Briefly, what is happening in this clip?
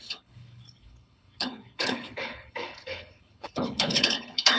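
Metal clinks and ticks of a spanner and brass gas fittings being handled and tightened as a gas fryer's valve and pilot tubing are refitted, in irregular clusters.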